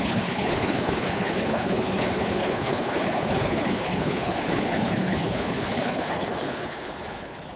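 Electric commuter train passing close by at speed: a steady rumble of wheels on rails with the clatter of rail joints. It fades from about six and a half seconds in as the last car pulls away.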